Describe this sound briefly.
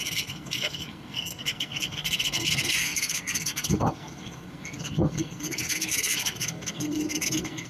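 Felt-tip marker scratching on paper in bursts of rapid back-and-forth colouring strokes.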